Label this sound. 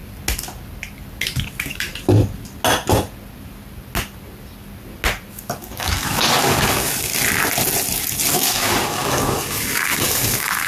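dry soap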